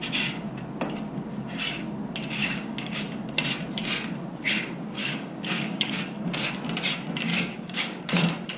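Short, irregular rubbing and scraping strokes, about two a second, as a hand turns the cap at the top of a DR-Z400 motorcycle fork tube, threading it in by hand: skin sliding and regripping on the steel tube.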